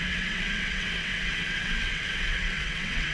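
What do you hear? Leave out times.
The two-stroke engine of a 440 super stock racing snowmobile running hard at racing speed.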